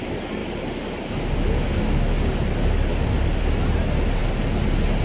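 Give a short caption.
Steady rush of wind and water past a moving ferry on its open deck, with wind buffeting the microphone.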